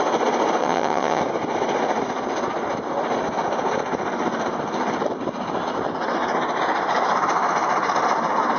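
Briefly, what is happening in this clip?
LMS Stanier 8F 2-8-0 steam locomotive 48151 running at speed with its train, heard from a moving car alongside, mixed with the car's steady road and wind noise.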